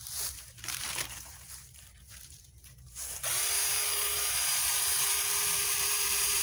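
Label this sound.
chainsaw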